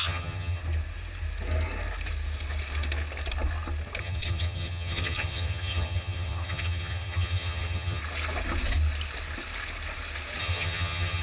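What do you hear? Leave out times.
Jeep Wrangler JK crawling off-road, heard from close to its front wheel, with a low rumble throughout. Early on there are sharp knocks and scrapes as it pushes through brush and branches.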